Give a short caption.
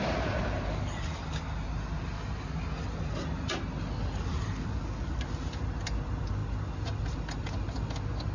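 Ruud/Rheem split-system condensing unit running with a steady low hum from its compressor and condenser fan.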